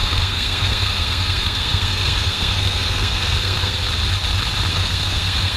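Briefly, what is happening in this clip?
BMW E30 318iS driving at speed with its 1.8-litre four-cylinder engine running, heard through a bonnet-mounted camera with heavy wind rumble on the microphone. The sound is steady throughout.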